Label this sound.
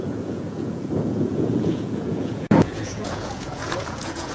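wind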